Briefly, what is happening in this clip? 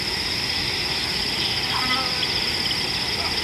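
Bush ambience.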